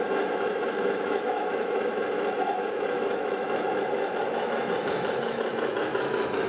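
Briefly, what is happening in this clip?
Electroacoustic fixed-media piece played back over loudspeakers: a loud, dense, steady drone of many layered held tones.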